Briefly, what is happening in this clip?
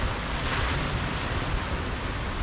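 Sea surf washing over a rocky shore, with wind rumbling on the microphone.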